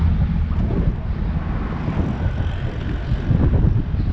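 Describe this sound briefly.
Wind rushing over the microphone of a camera carried on a moving road bike, a steady low rumble.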